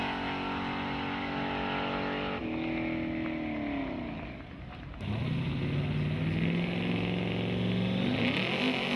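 Drag car engine at full throttle holding a steady high pitch, then falling in pitch as the driver lets off. After a cut, an early-1950s Ford pickup race truck's engine revs up, climbing in pitch, and holds high as its rear tyres start to spin and smoke in a burnout.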